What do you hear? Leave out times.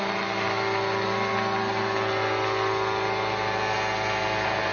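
Small unmanned crop-spraying helicopter in flight, its engine and rotor running with a steady, buzzing note.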